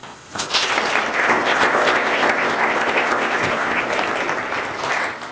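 Audience applauding: a dense patter of many hand claps that starts about half a second in and fades out near the end.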